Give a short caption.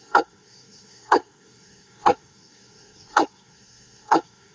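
Watercock calling.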